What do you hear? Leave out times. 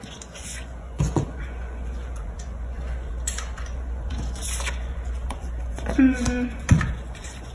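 Paper rustling and light scratchy taps as planner pages and sticker sheets are handled and stickers are peeled from their backing.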